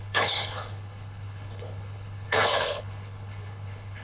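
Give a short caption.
Metal spatula scraping and clattering against a wok while stir-frying rice vermicelli.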